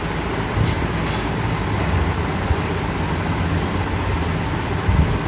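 Coloured pencil shading on paper in quick back-and-forth strokes, about four a second, over a steady low rumble, with a sharper click about half a second in and again near the end.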